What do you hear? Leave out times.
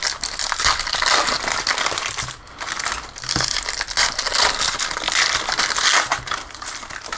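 Plastic wrapping on a box of hockey trading cards crinkling and tearing as it is opened, in irregular crackles.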